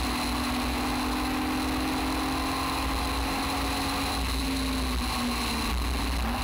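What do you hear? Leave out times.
Aston Martin DBR1 tribute race car's engine heard from its open cockpit at speed, the engine note rising and falling with throttle and gear changes, with a flurry of changes late on. Heavy low rumble of wind buffeting the microphone underneath.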